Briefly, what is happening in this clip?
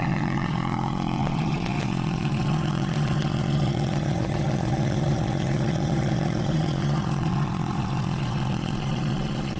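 BMW M4's S55 twin-turbo inline-six idling steadily through a VRSF high-flow single midpipe with the exhaust valves open: a low, even exhaust note that sounds mean.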